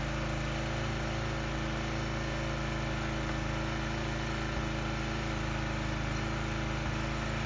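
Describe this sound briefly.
Huskee log splitter's small gas engine running steadily.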